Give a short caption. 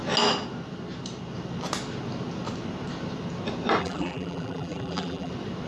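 Ceramic bowls and a plate clinking and knocking as food is taken by hand and a curry bowl is lifted and tipped onto the rice: about eight separate short clinks.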